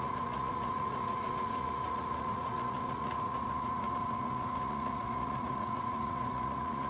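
Cincinnati Series 5 mechanical press brake running at rest: its drive motor, belts and flywheel turning with a steady hum and a constant high-pitched whine.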